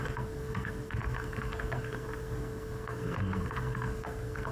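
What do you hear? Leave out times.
Computer keyboard being typed on.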